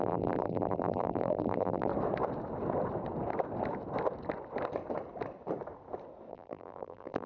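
A paintball player running on dry dirt, with footfalls and gear rattling, then sharp pops of paintball markers firing. A quick string of three or four pops comes near the end.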